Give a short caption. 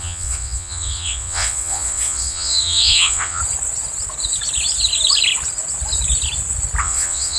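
Marsh ambience: a steady high-pitched insect drone.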